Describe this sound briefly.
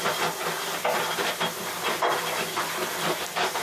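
Handling noise from a pewter beer stein turned over in the hands.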